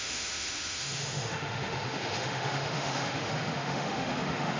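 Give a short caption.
CPR 3716, a 2-8-0 Consolidation steam locomotive.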